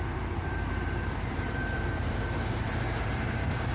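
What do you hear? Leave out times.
2014 GMC Sierra 2500 HD's V8 engine idling steadily with the hood open, a constant low hum.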